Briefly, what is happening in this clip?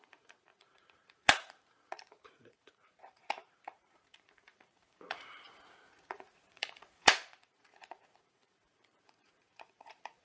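Sharp plastic clicks, snaps and knocks as the hose and plastic housing of a Shark WandVac power nozzle are handled and prised apart, with rustling in between.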